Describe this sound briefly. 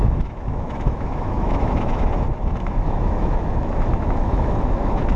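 Wind buffeting an action camera's microphone mounted on a moving mountain bike, with tyre rumble on asphalt, as a continuous loud rough noise.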